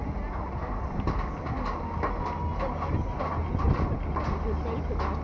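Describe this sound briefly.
Hubbub of a large crowd, many voices mixed together, over a steady low rumble.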